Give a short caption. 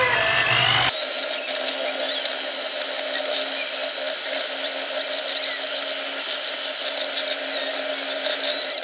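Electric hand mixer running steadily, its wire beaters whisking eggs and sugar in a bowl.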